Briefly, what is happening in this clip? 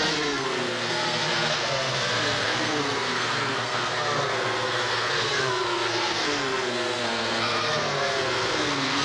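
Several racing motorcycles at high revs, their engine notes overlapping, each pitch falling in long sweeps and jumping back up again and again as they pass.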